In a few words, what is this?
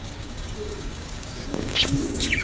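finch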